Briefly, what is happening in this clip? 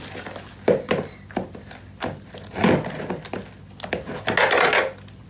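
Hands kneading and slapping wet, sticky slime against the side of a plastic mixing bowl while fresh activator is worked in.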